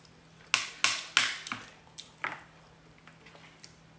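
Crunching of fried kerupuk crackers being bitten and chewed: about six sharp crunches in quick succession in the first two and a half seconds, then quieter, over a faint steady hum.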